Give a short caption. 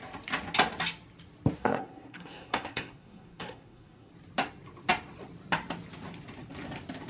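Phillips screwdriver backing out the power-supply screws from the steel chassis of a Dell Precision T5500: irregular metallic clicks and scrapes of the bit in the screw heads, with louder clinks as the small steel screws come free and are set down.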